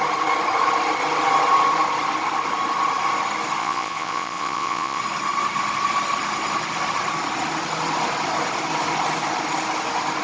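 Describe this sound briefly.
MTR M-Train electric multiple unit running through a tunnel, heard from inside the car.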